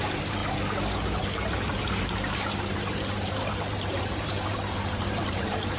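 Garden water features running: water pouring and trickling steadily into their basins, over a low steady hum.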